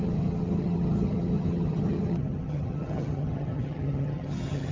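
Airbus A321neo cabin noise during the taxi to the gate: a low rumble with a steady hum over it. The hum cuts off suddenly about two and a half seconds in, leaving the rumble.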